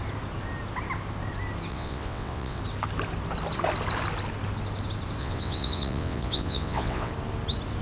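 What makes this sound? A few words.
bird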